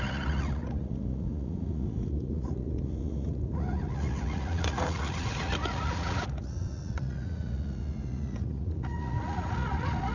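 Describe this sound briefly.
Electric motor and gears of an Axial SCX10 scale RC crawler whining in stretches, the pitch gliding up and down with the throttle.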